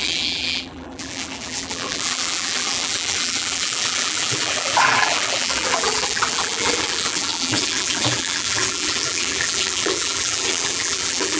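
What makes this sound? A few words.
beard trimmer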